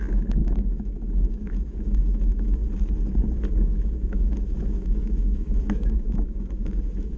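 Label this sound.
wind noise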